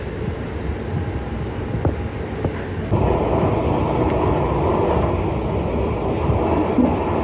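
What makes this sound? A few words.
workshop noise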